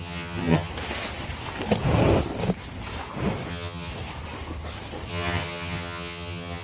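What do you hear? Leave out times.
Cow eating fresh grass close to the microphone: grass rustling and tearing, with irregular crunching as it chews.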